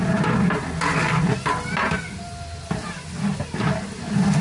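A long-handled ladle stirring a thick mix in a large metal pot, clinking and scraping against the pot's sides in a string of sharp knocks. The loudest knock comes about two seconds in.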